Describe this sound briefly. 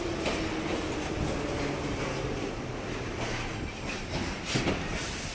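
Ezh3 metro train pulling into the station and slowing to a stop: a whine that falls steadily in pitch as it slows.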